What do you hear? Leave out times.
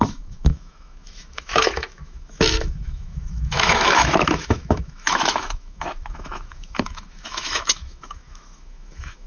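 Metal shovel scraping and scooping ash out of a cinder-block hearth into a metal basin: a string of short gritty scrapes and crunches at irregular intervals.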